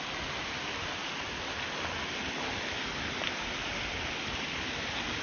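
Steady rushing outdoor background noise with no clear events, broken only by a couple of faint clicks.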